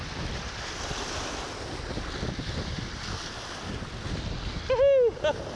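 Wind buffeting the microphone over fast-flowing canal water splashing against a rocky bank, a steady rushing noise. About four and a half seconds in, a short, loud shout that falls in pitch.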